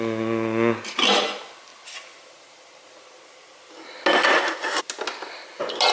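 A short steady hum from a man, then a click. Later come two spells of clattering and clinking of hard objects, the second one ringing, as a refrigerator door dispenser dispenses into a stainless steel shaker bottle.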